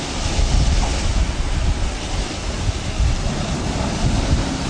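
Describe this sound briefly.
Automatic rollover car wash running, its rotating brushes scrubbing over a car with a steady machine noise.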